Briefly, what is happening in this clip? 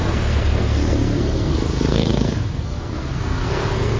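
Motor traffic on a wet street.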